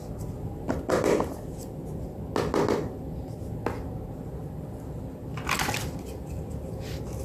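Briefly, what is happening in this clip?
Hard plastic toy pieces (play shoes, a toy hair straightener, a handbag and a brush) being handled and set down one by one on artificial grass, giving scattered clicks and taps, some in quick little clusters, over a faint steady background noise.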